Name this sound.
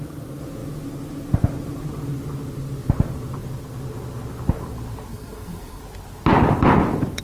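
revolver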